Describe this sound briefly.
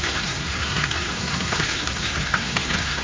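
Croaker fish pieces shallow-frying in hot oil in a nonstick pan, nearly done: a steady sizzle dotted with many fine crackles and pops.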